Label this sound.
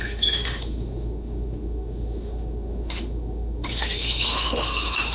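whispering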